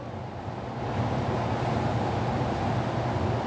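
Steady low hum with an even hiss: background room noise.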